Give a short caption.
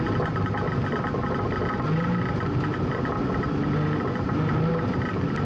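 Street stock race car engine running hard under load, heard from inside the caged cabin. Its pitch rises and falls again and again as the driver comes on and off the throttle around the oval.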